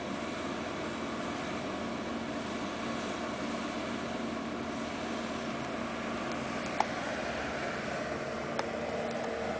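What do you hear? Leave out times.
Tracked hydraulic excavator's diesel engine running with a steady drone.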